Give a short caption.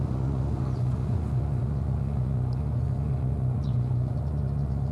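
Steady low hum of an engine idling, unchanging throughout.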